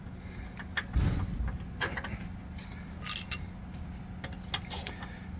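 Metal clinks and knocks as a mounting bolt and a Monroe Magnum shock absorber's eye are worked into a steel shock-mount tab on a trailer axle. A heavier thump about half a second in, then a few sharp ringing clinks.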